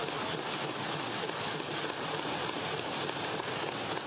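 Legislative chamber din: many members thumping their desks and clapping, with voices mixed in. It is a steady, dense wall of noise, louder than the speech around it.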